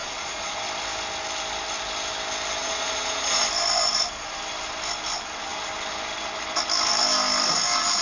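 Sawmill blade sharpener's grinding wheel spinning on its electric motor while a diamond dresser is held against it, cutting the wheel from a square edge to a shaped profile. A steady motor hum with gritty scraping, louder around four seconds in and again near eight seconds.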